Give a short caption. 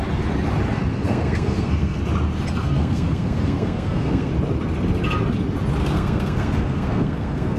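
Freight train of tank cars, covered hoppers and boxcars rolling past close by: a steady rumble of steel wheels on rail with many sharp clicks as the wheels pass over the rail joints.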